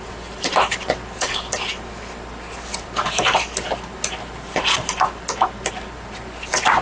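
Sheets of a scrapbook paper pad being flipped through: a scattered series of short paper rustles and snaps at irregular intervals.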